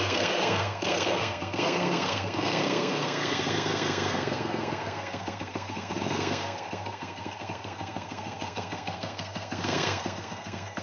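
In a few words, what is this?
motorcycle engine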